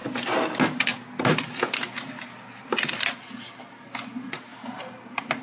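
Light clicks and knocks of a laptop power cord and plug being handled and plugged in, a few sharp clicks scattered through, with a small cluster about three seconds in.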